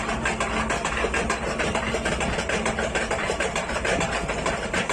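Mechanical hammering machine running, its vertical ram knocking in a fast, even rhythm of several blows a second over a steady machine drone.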